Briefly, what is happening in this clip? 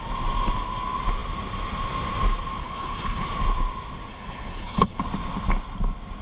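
Electric go-kart running on track: the motor's whine rises and falls in pitch with speed over a rough rumble from the chassis and tyres.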